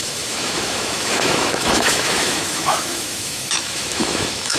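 A few sharp clicks and taps of feeder-fishing tackle being handled, the loudest near the end, over a steady background hiss.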